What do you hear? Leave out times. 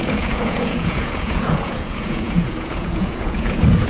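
KTM Ultra Fire 27.5-inch mountain bike rolling along a gravel forest road: steady tyre noise on gravel with wind on the microphone, and a few sharp knocks from bumps.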